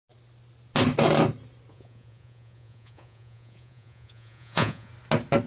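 Sharp clinks of hard objects against a ceramic dinner plate: a quick cluster about half a second in, then three more near the end.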